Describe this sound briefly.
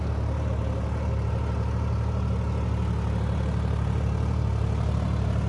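Sonalika DI 47 RX tractor's diesel engine running steadily under load, driving a Shaktiman rotavator that churns the field soil.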